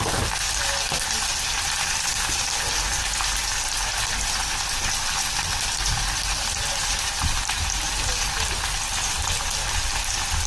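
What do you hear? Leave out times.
Dried anchovies sizzling in hot oil in a pan, a steady crackle of many small pops, with a wooden spoon stirring them at times.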